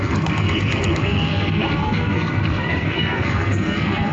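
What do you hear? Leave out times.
A chorus of many small birds chirping over a feeding flock of pigeons.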